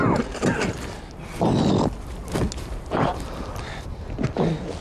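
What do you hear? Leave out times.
Film soundtrack, playing quietly.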